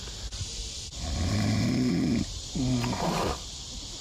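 A man snoring: a long rough snore starting about a second in, then a shorter one after it.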